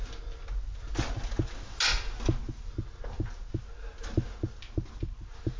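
Footsteps walking over rubble-strewn concrete in a narrow bunker corridor: soft, regular thuds about two to three a second, with one sharp crunch or scrape about one and a half seconds in.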